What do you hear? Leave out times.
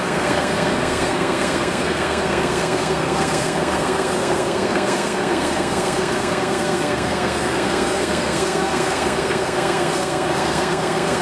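Heavy diesel engines of a large hydraulic excavator and articulated dump trucks, running steadily and loudly without a pause.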